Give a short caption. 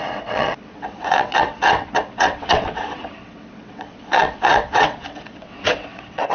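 Hand chisel paring a wooden block: two clusters of crisp crackling cuts.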